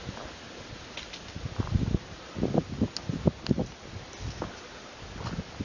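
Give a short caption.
Footsteps through dry leaf litter and twigs on a woodland floor.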